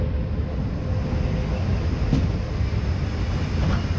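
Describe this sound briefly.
Renfe Trenhotel sleeper train rolling slowly past at close range as it pulls out.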